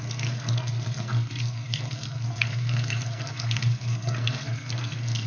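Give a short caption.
Water running from a tap into a sink, splashing over slime as it is rinsed under the stream, with many small splashes and drips over the steady flow.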